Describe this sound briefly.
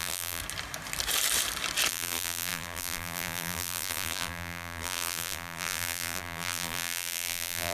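Plastic courier mailer bag crinkling in irregular bursts as it is torn open and a cardboard box is pulled out.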